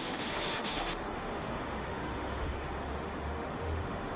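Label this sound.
fly reel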